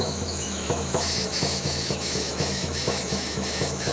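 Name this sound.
frame drum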